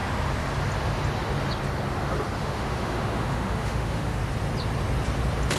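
Steady outdoor street noise with a low vehicle hum underneath, from the soundtrack of a TV drama scene set on a street with parked cars. A short click comes near the end.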